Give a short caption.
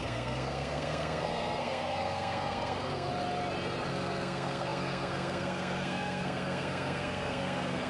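Tractor diesel engines of a John Deere 5310 and a Sonalika 750 DI revving up as the two tractors pull against each other on a chain in a tug-of-war.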